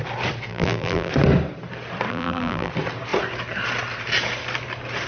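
Cardboard box and packing paper rustling and crinkling as a mug is pulled out of a gift box, with a sharp knock about a second in.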